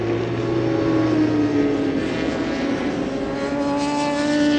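Honda CBR1000RR superbike's inline-four engine running at race pace through a corner, its pitch sinking over the first couple of seconds and then holding steady. A sharp click sounds just before the end.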